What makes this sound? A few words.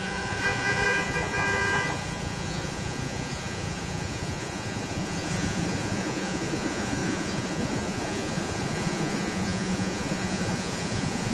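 car horn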